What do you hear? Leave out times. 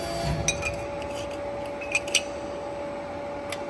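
CNC press brake's drive running with a steady hum between bend strokes.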